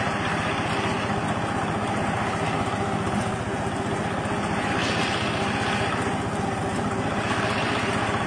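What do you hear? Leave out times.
Small engine of a walk-behind self-propelled rice harvester running steadily under load as it cuts rice.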